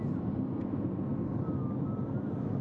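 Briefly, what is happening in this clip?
Steady road and engine noise from inside a moving car on a highway: a dense, even low rumble.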